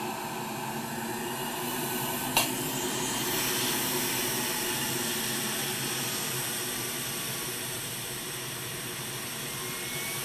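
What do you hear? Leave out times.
Soft, steady hiss and sizzle of flux boiling under a soldering iron tip as the pins of a surface-mount switching voltage regulator chip are soldered to the circuit board.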